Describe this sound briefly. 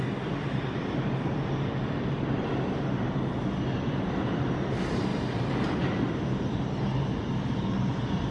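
New York City subway train of R142 cars running through an underground station: a loud, steady rumble of wheels on rail and traction motors with a low hum.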